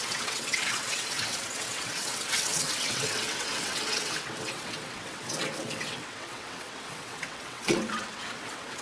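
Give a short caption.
Tap water running into a plastic colander of bean sprouts in a sink, splashing as a hand tosses the sprouts under the stream.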